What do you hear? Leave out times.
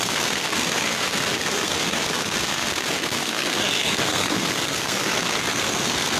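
Steady rushing noise of heavy rain and a muddy flash-flood torrent.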